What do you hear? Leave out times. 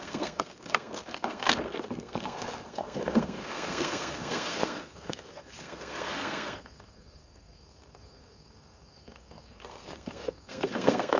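A cardboard box is set down on a table, its flaps are pulled open and items are lifted out, giving a run of knocks, scrapes and crinkling plastic.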